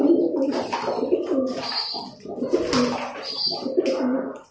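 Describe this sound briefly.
Flock of domestic pigeons cooing over one another almost without a break, with short clicks of beaks pecking seed from a plastic feeding tray.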